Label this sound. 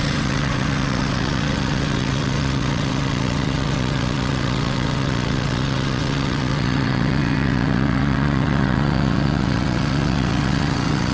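lawn tractor engine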